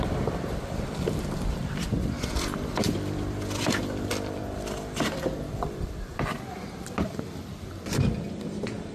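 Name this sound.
vehicle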